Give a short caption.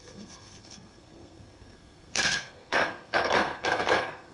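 Stencil brush loaded with sepia fabric paint, rubbed and dabbed through a caravel stencil onto a towel: faint, scratchy brushing strokes.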